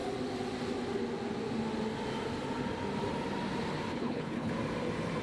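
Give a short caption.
Berlin S-Bahn electric train pulling away from the platform, its traction motors giving a whine that rises steadily in pitch as it gathers speed, over the rumble of the train running on the rails.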